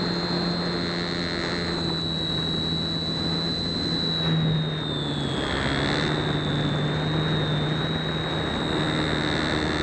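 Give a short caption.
Onboard sound of an RC foam flying wing's electric motor and propeller in flight: a steady drone with a high whine over a rush of air.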